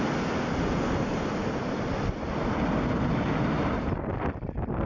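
Wind rushing over the microphone, a steady hiss that about three and a half seconds in thins to quieter, uneven gusts.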